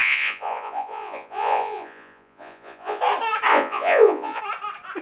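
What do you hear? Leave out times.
A baby laughing hysterically in repeated fits of belly laughter, with short breaks between the bursts.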